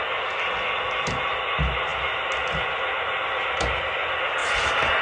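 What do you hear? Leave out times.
Model railway locomotive running on the layout.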